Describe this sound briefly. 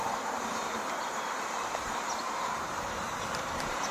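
Steady rushing outdoor background noise picked up by a handheld camcorder's microphone, with a few faint ticks.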